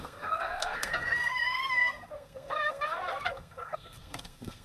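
Chickens clucking and calling. One long call rises and is held from about half a second to two seconds in, followed by shorter calls around three seconds in.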